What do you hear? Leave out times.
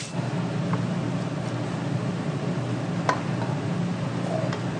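Water running from a kitchen tap into a sink.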